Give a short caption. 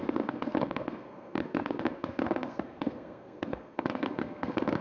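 Aerial fireworks shells bursting.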